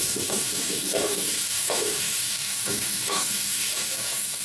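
Chopped garlic and shallots sizzling in butter in an aluminium wok, with a steady hiss. A metal spatula scrapes and knocks against the pan about once a second as they are stirred.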